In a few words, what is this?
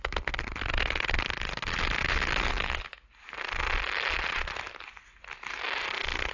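leather gloves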